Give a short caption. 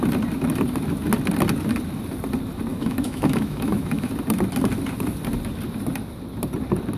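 Steady rain falling, with many separate drops ticking on a hard surface.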